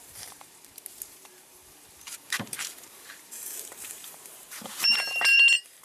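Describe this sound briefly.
Light crackling of chicken grilling over charcoal.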